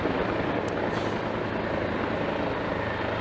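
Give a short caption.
Helicopter rotor and engine running steadily as the helicopter hovers, with a fast, even beat from the blades.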